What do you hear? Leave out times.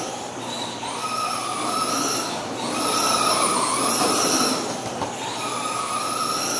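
Electric 1/10-scale RC cars (Traxxas Slash street stocks) lapping a small dirt oval.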